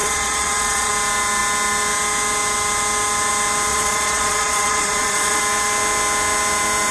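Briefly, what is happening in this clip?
A small CNC router carving: the spindle runs with a steady high whine of several tones over a cutting hiss.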